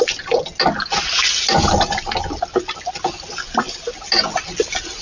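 Thick hot grain mash being stirred in a pot as the malted barley goes in: irregular wet sloshing and gloopy clicks, with a louder knock about one and a half seconds in.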